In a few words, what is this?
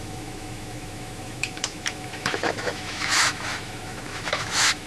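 toy handling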